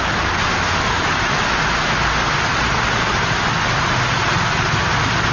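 Steady rain falling, a continuous even hiss with no breaks.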